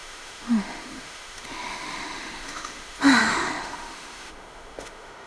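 A woman's short wordless 'hm', then about three seconds in a louder breathy sigh, over a steady faint hiss.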